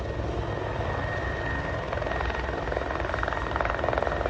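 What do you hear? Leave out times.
Helicopter in flight: a steady, loud rotor and engine drone with a fast blade chop.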